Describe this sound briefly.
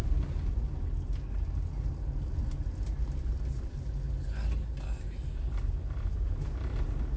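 Steady low rumble of a vehicle travelling along a road, with wind buffeting the microphone.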